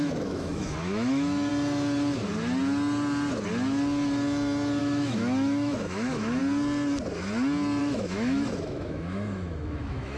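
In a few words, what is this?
snowmobile engine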